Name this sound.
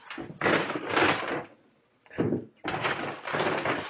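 paper bag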